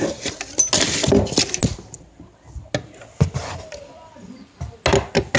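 Hockey stick working a ball on a wooden floor: scattered sharp clacks and short scrapes, with a quick run of taps near the end.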